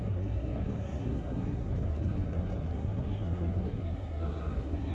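Steady street traffic noise with a low engine rumble from passing vehicles, heard through an open car window.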